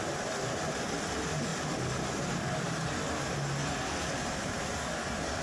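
Gravity-feed spray gun hissing steadily as compressed air atomizes paint during spraying, with a low hum underneath.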